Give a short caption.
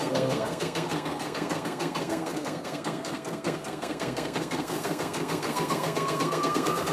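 CNY computerized embroidery machine stitching a design: a rapid, steady needle clatter as the hoop steps under the needle.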